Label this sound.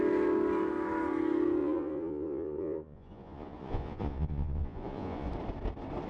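steam locomotive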